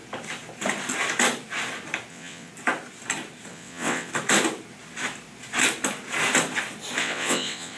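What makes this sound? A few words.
pet carrier door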